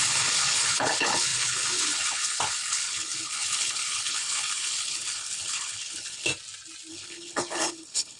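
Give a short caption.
Tadka of cumin, mustard seeds, garlic, red and green chillies and curry leaves crackling and spattering in hot oil as it is stirred in the pan.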